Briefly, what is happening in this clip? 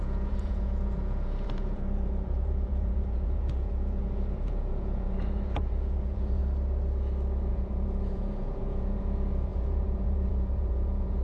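Gehl AL750 compact wheel loader's 74-horsepower diesel engine running steadily with a deep, even hum, and a few faint clicks from the machine.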